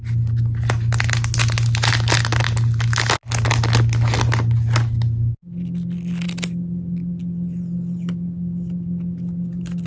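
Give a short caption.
Plastic packaging crinkling and rustling as small stationery items are handled and unwrapped, with scattered light clicks.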